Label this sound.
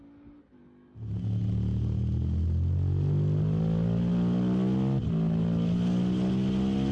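motorcycle engine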